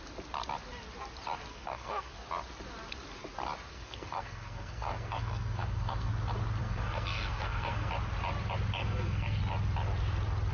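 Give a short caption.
A flock of greater flamingos calling.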